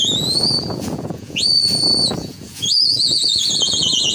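Shrill whistling at a flying pigeon flock. A warbling whistle is followed by a short steady one, then a long warbling whistle that slowly falls in pitch, over steady background noise.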